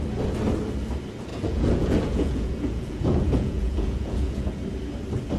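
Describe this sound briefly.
Inside a KuMoHa 61 old-type electric railcar working hard up a climbing gradient: a steady motor and gear hum over the rumble of the wheels, with scattered knocks from the rails.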